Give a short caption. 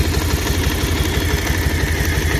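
Bajaj Pulsar 150's air-cooled single-cylinder engine running at a steady idle, with no revving; the owner presents its sound as an engine problem.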